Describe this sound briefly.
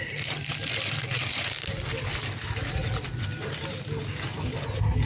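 Outdoor ambience.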